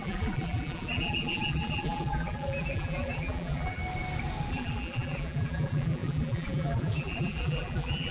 Matsu Pilgrimage Procession, Traffic sound, A lot of people, Directing traffic, Whistle sound, Gongs and drums